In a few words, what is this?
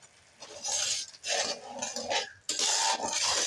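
spatula stirring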